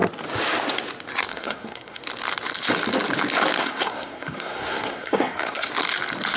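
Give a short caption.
Baseball card pack wrappers being torn open and crinkled by hand, in irregular rustles and crackles.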